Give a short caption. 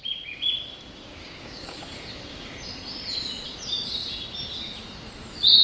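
Male narcissus flycatcher singing.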